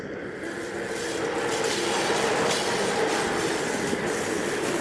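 Model electric train with freight wagons running along its track close by, its wheels rumbling and clicking unevenly over the rails. It grows louder over the first two seconds as it approaches, then runs on steadily.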